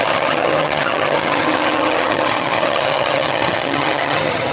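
Kubota M9540 tractor's four-cylinder diesel engine running steadily as the tractor drives and grades loose dirt, with a held tone over the engine noise. It eases off slightly near the end.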